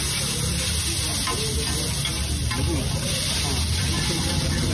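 Chowmein noodles sizzling on a large flat griddle while a metal spatula stirs and scrapes through them, with a few sharp clicks of the spatula against the griddle.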